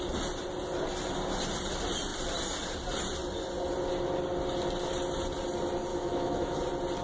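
2009 Orion VII transit bus heard from inside the cabin: a steady low engine and drivetrain rumble with a whine held over it. A second, higher whine joins about halfway through, and both fade away near the end.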